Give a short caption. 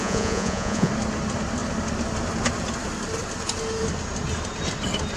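Fuso truck's diesel engine running steadily, heard from inside the cab as the truck rolls slowly through a turn.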